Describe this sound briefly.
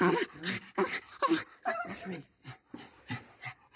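A small dog whining and yelping excitedly in a rapid string of short cries that rise and fall in pitch: an excited greeting of its owner coming home.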